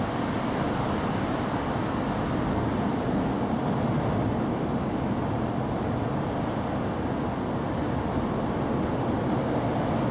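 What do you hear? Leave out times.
Steady low rumbling background noise.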